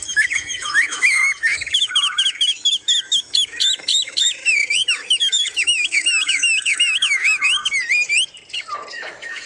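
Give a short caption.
A chorus of several songbirds calling and singing at once.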